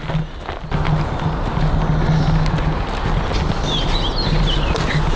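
Quick footsteps on grass, with a steady rushing noise from the moving, handheld microphone.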